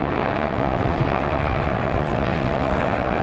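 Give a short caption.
Jet roar from a formation of Blue Angels F/A-18 Hornets flying past, a loud, steady rush of jet engine noise.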